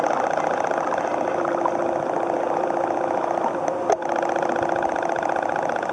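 Steady mechanical buzzing hum from a small motor, with a lower steady tone joining about one and a half seconds in and one short knock about four seconds in.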